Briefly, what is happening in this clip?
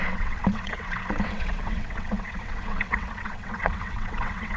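Kayak moving through rough water: paddle splashes and waves slapping against the hull in uneven bursts.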